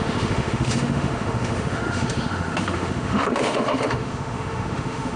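Metal clatter about three seconds in as a spoked motorcycle wheel is set down in a handcart on top of metal parts, with a single click just before it. Under it, a vehicle engine runs and fades away.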